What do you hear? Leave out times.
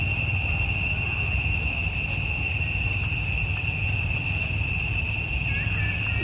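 A steady, unbroken high-pitched insect drone, with a low rumble beneath it.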